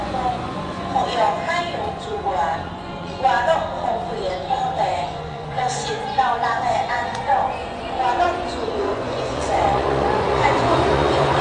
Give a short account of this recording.
in front of the temple, Election propaganda vehicles, Traffic Sound, Close to school, Zoom H2n MS+XY